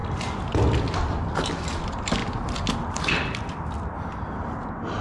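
Boots scrambling over slippery mud and limestone rock: a series of scrapes and clicks, with two louder knocks, one about a second in and another about three seconds in.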